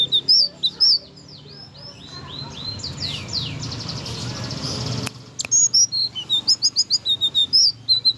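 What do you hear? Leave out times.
Selendang biru songbird singing loudly in rapid strings of short, high chirped notes.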